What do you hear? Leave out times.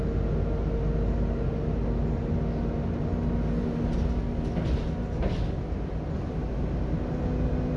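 Volvo B7TL double-decker bus running on the road, heard from inside the passenger saloon: a steady low engine rumble under several whining tones from the engine and its cooling fan.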